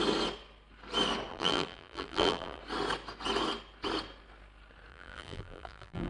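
Hacker Ditex mainsheet winch servo whirring as it turns the sail drum: one longer run of about a second, then a series of short bursts as it is stepped back and forth. Near the end a steady, lower hum takes over, with a single click.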